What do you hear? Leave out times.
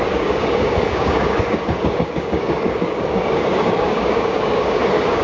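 Passenger coaches of an express train passing at speed, a steady rush and rumble with the wheels clattering over rail joints.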